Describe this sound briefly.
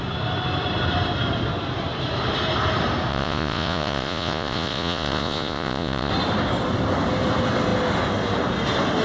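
Boeing 777-300ER's GE90 turbofan engines on final approach as the airliner passes by: a loud steady jet noise with whining fan tones that glide downward in pitch.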